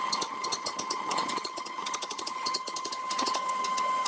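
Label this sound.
mallet and chisel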